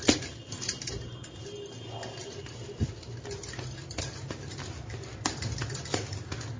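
Hands kneading and tucking a sticky wheat-flour dough in a glass bowl: scattered light clicks and knocks against the glass, over a steady low hum.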